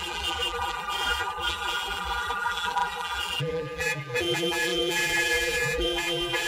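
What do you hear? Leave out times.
A protest convoy's car horns honking all at once: many horns of different pitches sounding together in a continuous, overlapping din.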